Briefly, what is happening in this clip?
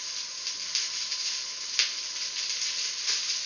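Food frying in a pan on the stove: a steady sizzle with frequent small crackles and pops.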